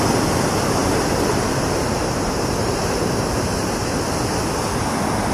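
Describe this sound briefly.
Fast water pouring through a river weir and churning white in the outflow below it.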